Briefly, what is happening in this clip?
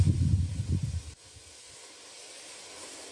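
Several novelty smoke balls hissing steadily as they burn and pour out smoke. A low rumble.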